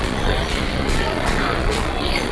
Tiantong Road Station, Shanghai - Toward the subway station
From shopping malls to metro station, The sound of the crowd, Station broadcast messages, Binaural recording, Zoom H6+ Soundman OKM II